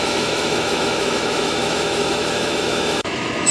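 Valve grinding machine running steadily, its motors giving a hum with a layer of hiss. About three seconds in the sound changes abruptly, and near the end there is a brief, louder high-pitched ring.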